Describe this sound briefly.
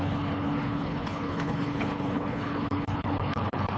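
Steady traffic noise: a continuous low hum of road vehicles, with a couple of faint short clicks.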